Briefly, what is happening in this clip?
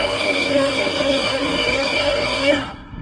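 Losi No Prep Drag Car's brushless electric motor and drivetrain whining at a steady high pitch at full speed on a drag pass.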